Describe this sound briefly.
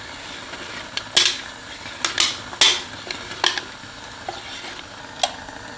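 Razor blade scoring an empty aluminium drink can as the can is turned against its edge, giving irregular metallic clicks and short scratches.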